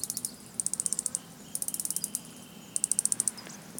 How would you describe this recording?
Recording of clicking sounds by insects